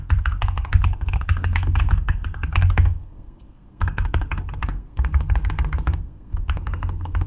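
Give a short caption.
Continuous fast typing on a Keychron K6 mechanical keyboard with Gateron switches.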